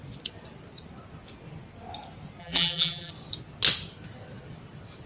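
A handheld stapler snapping shut twice, about a second apart, driving staple pins into folded plastic craft ribbon. Faint ticks of the ribbon being handled come before.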